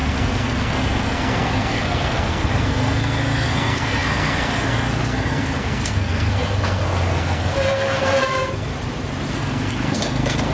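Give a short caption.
Street traffic: motor vehicle engines running steadily.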